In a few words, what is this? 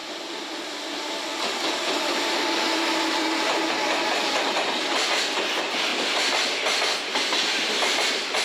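freight train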